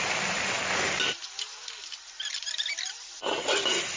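Fern shoots sizzling as they stir-fry in an oiled wok. About a second in the steady sizzle cuts off sharply with a click, and near the end the metal spatula scrapes and clinks against the wok as the greens are turned.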